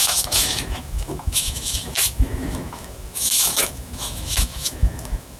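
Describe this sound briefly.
Clear water-soluble embroidery stabilizer film crinkling and tearing in faint, irregular bursts as it is pulled away from machine-embroidered lettering.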